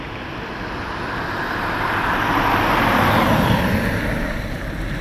Sound effects > Vehicles
Car 2025-10-27 klo 20.12.59
Sound recording of a car passing by. Recording done next to Hervannan valtaväylä, Hervanta, Finland. Sound recorded with OnePlus 13 phone. Sound was recorded to be used as data for a binary sound classifier (classifying between a tram and a car).
Car, Field-recording, Finland